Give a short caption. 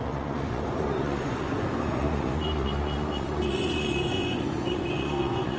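Steady rumble of city street traffic, cars and engines passing below.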